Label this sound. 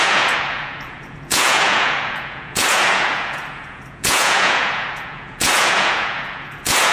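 rifle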